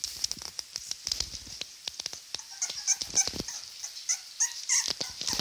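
A litter of two-and-a-half-week-old puppies whimpering in short high squeaks, with scratching and scuffling as they crawl over a fleece rug. A burst of louder scuffling near the end.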